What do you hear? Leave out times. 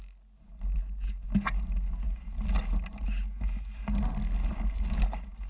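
Mountain bike riding noise picked up by an action camera on a snowy trail: a steady low rumble of wind on the microphone and tyres rolling over snow, with frequent knocks and rattles from bumps.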